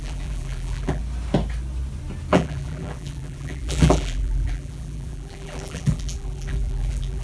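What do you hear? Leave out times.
A small dog's paws thumping and tapping as it jumps and pounces at an armchair: a handful of soft, scattered knocks over a low hum.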